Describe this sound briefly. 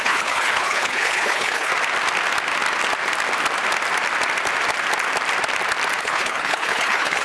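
Concert audience applauding steadily, a dense, even clapping at the close of an orchestral piece.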